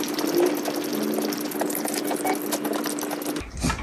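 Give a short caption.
Shiba Inu crunching dry kibble, with faint, quick crisp crunches and clicks.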